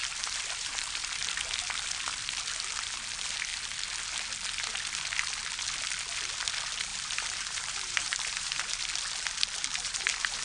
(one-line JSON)
{"title": "Back Ln, Malton, UK - fountainette ... again ...", "date": "2019-08-02 11:30:00", "description": "fountainette again ... SASS on tripod ... movement of the plume of water by a gentle wind ...", "latitude": "54.17", "longitude": "-0.68", "altitude": "31", "timezone": "Europe/London"}